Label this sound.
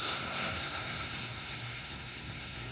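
liquid hissing in pan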